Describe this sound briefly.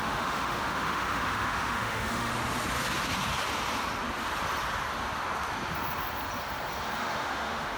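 Street traffic noise: a steady hum of road traffic.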